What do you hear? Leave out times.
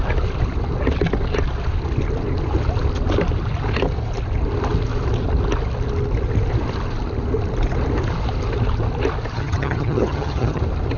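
Water splashing and lapping against the hull of an Oru Bay+ folding kayak as it is paddled, with irregular sharp splashes from the paddle strokes. A steady low wind rumble on the microphone runs underneath.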